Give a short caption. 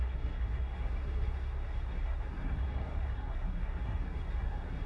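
Steady low rumble of a car in slow city traffic, heard from inside the cabin, with other vehicles' horns honking.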